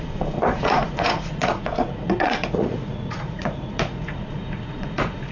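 Plastic microcentrifuge tubes clicking and knocking against a plastic tube rack as they are handled: a quick run of sharp clicks in the first half, then a few single clicks. A steady low room hum runs underneath.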